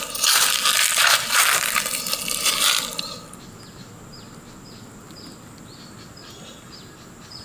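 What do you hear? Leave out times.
Footsteps crunching and rustling through dry leaf litter in two spells.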